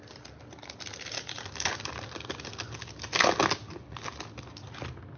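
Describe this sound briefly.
A trading-card blaster box and its foil packs being opened and handled: wrappers crinkling and tearing, with a few sharp clicks.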